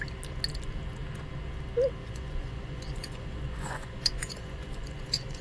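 A metal spoon clinks and scrapes against a glass mug while scooping out melted crema de leche, in a run of small sharp clicks, with a few soft mouth sounds of eating it.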